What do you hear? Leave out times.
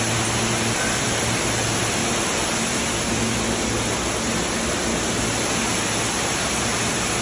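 Floodwater pouring in a heavy sheet from a subway station ceiling onto a stopped train and the platform: a loud, steady rush of falling water. A faint low hum sits underneath.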